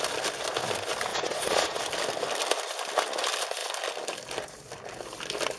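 Paper sandwich wrappers crinkling and rustling as they are handled, a steady run of many small crackles.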